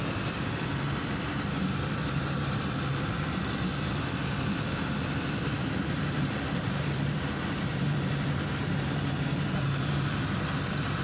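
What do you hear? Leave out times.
Truck engine running with road noise, heard from inside the cab while driving: a steady rumble with a low engine hum that fades in and out.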